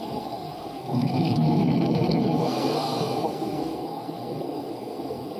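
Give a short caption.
Scuba diver breathing underwater through a regulator.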